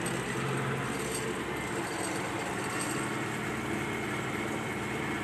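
MTZ-82 tractor's four-cylinder diesel engine running steadily, heard from inside the cab as the tractor pulls a disc harrow across wheat stubble.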